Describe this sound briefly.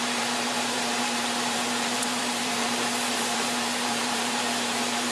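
An electric motor running steadily with a rush of air and a constant hum, as from a power sander, dust extractor or spray turbine.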